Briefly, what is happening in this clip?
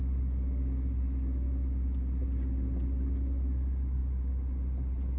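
PistenBully 600 Park snow groomer's diesel engine running steadily under load, a low drone heard from inside the cab as the front blade pushes snow.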